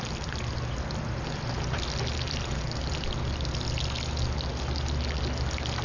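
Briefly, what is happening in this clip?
Water from a plastic watering can sprinkling steadily onto soil, a faint continuous pour with a few sharper splash ticks.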